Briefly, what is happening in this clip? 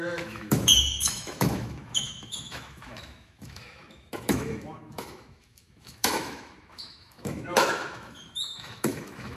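Pickleball rally: sharp, irregular knocks of paddles hitting the plastic ball and the ball bouncing on a hardwood gym floor.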